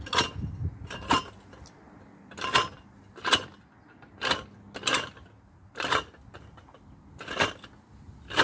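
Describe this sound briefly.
Golf balls clicking one by one into the metal tube of a PGM portable golf ball picker as it is pressed down over them on grass, each ball knocking against those already inside.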